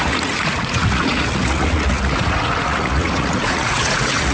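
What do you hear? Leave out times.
Wind buffeting a phone microphone at the water's edge, a gusty low rumble over a steady rush of small waves on the shore.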